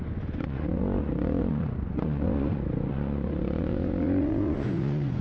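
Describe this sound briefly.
Two-stroke motocross bike engine being ridden hard, its pitch rising and falling again and again as the rider throttles up and backs off around the dirt track.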